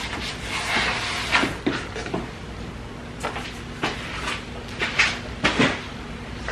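Rustling and handling of self-adhesive foam insulation sheets being pressed onto a car trunk lid, with scattered light clicks and knocks.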